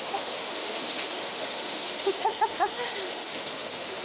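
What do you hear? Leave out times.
Steady rain falling on a concrete patio.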